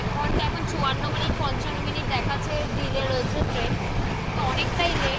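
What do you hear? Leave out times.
Steady rumble of a moving Indian Railways sleeper-class coach heard from inside, with indistinct voices over it.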